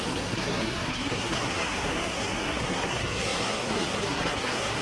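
Steady rush of sea water foaming along the hull of a moving frigate, with wind buffeting the microphone.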